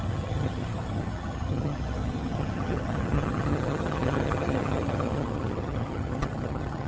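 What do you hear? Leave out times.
Volvo VNL semi truck's diesel engine idling steadily.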